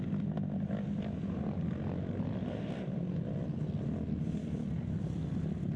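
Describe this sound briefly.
Racing quad (ATV) engines revving hard and backing off as they go round a motocross track, the pitch rising and falling again and again, with more than one engine overlapping.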